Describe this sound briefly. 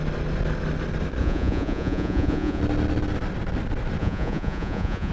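Triumph Thruxton 1200's parallel-twin engine running at road speed under heavy wind rush on an onboard microphone, its pitch rising a few times as it accelerates.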